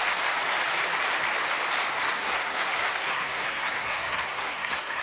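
A large conference audience applauding steadily, the clapping tailing off near the end.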